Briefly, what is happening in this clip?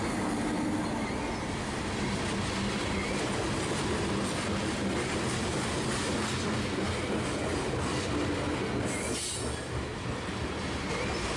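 BNSF freight train led by a GE C44-9W locomotive approaching at slow speed.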